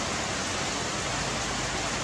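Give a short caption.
Steady rain falling on the leaves of dense trees: an even, unbroken hiss.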